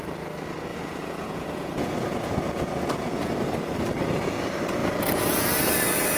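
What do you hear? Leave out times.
Steady engine hum of a fishing boat.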